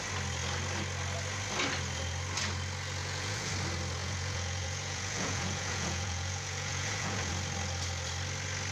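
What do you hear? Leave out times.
SK50UR mini excavator's diesel engine running steadily, with scattered sharp knocks and clatters from the bucket working through broken bricks.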